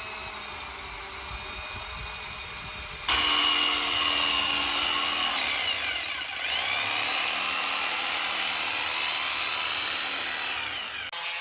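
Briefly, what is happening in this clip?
Electric power tool running under load while cutting into the boat's dash panel, its motor whine sagging slightly in pitch.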